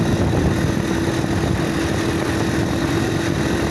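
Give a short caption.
Motorcycle riding at a steady cruising speed: the engine holds a constant note under a heavy rush of wind and road noise.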